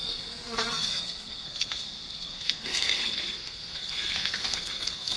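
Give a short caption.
A steady, high-pitched insect drone, with the crackle and rustle of dry leaf litter as hands dig and cut mushrooms with a knife.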